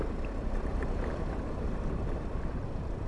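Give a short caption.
Riding a scooter uphill: a steady rush of wind buffeting the microphone and road noise, with the small engine running underneath.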